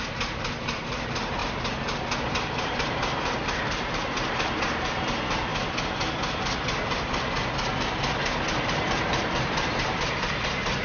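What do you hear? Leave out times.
Steam traction engine chuffing in a steady rhythmic beat as it drives slowly, growing gradually louder as it comes closer.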